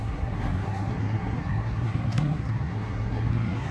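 Rába Premier 091 city bus driving, its diesel engine and road rumble running steadily inside the passenger cabin, with a couple of light rattles.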